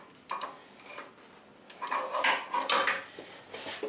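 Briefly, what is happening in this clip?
Irregular metal clanks and knocks of lathe parts and tools being handled and fitted into the cabinet pedestal under the headstock.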